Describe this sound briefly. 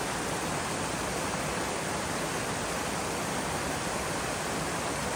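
Waterfall: falling water rushing in a steady, even hiss with no breaks or changes.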